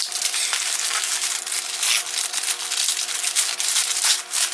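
Plastic poly mailer being pulled apart and the plastic wrapping inside handled, giving a continuous run of crinkling and crackling with a few sharper tearing rips.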